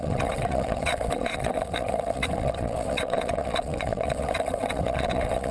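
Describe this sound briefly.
Engine of an off-road motor vehicle running steadily as it rides over a rough dirt trail, with knocks and rattles from the bumpy ground.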